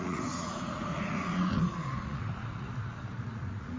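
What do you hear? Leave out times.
Sports cars driving past one after another.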